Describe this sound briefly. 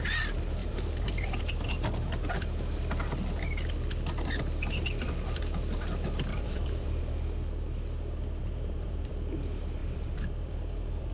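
A steady low mechanical hum.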